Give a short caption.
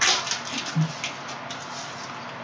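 Plastic-foil wrapper of a Prizm basketball cello pack crinkling and tearing as it is peeled open by hand: scattered crackles.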